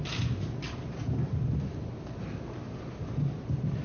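Handheld microphone being passed and gripped: handling noise, a low rumble and rustle with two short knocks in the first second.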